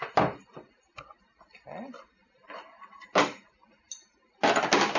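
Sharp metallic clicks and clanks from a squeeze-type dent puller being worked by hand on an aluminum body panel, its levers pulling on nails welded to the sheet. Separate knocks come about half a second in and about three and a half seconds in, with a loud burst of several clanks near the end.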